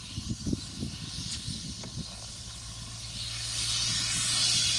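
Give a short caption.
A high-pressure jet hissing in uneven surges, over a steady low mechanical hum, consistent with machine-care cleaning.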